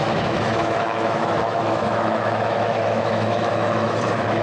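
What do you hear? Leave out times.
Agusta-Sikorsky HH-3F Pelican helicopter flying past in a display pass, its twin turboshaft engines and main rotor running with a steady drone and rotor chop.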